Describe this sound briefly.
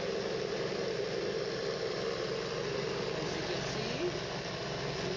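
NutriBullet blender motor running steadily with an even hum as it blends frozen bananas and cream.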